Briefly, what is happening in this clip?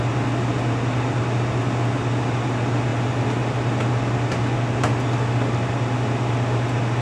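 Steady fan hum with an even hiss of room noise.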